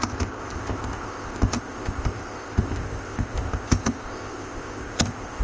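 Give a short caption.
Typing on a computer keyboard: irregular runs of key clicks, over a steady low hum.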